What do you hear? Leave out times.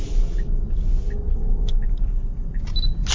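Steady low rumble of road and wind noise from a moving electric car.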